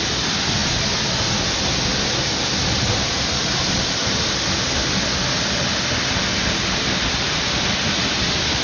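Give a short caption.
Waterfall close by, a steady loud rush of falling water.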